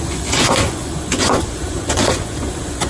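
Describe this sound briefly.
Kitchen knife cutting an onion on a plastic cutting board.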